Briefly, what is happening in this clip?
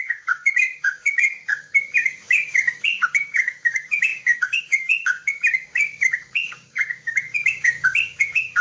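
Yellow-vented bulbul (trucukan) singing its 'goklikan' chatter.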